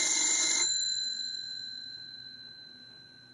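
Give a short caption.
Mechanikai Művek CB24 rotary-dial telephone's bell ringing.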